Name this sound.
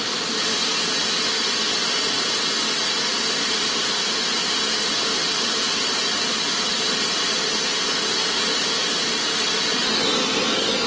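gas torch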